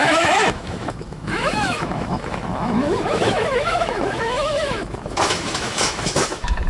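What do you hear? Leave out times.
Rustling handling noises.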